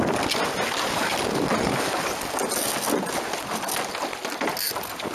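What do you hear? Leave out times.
Water rushing and splashing along the hulls of an A-Class catamaran under sail, with wind buffeting the boat-mounted microphone.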